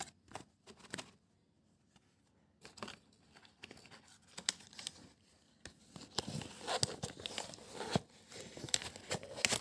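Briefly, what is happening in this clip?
Small cardboard carton being handled and opened by hand: paperboard flaps scraping, rubbing and crinkling in irregular bursts.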